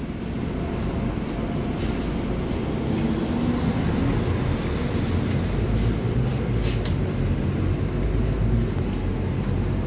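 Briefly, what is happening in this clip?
Scania city bus running, heard from on board: a steady low engine and road rumble.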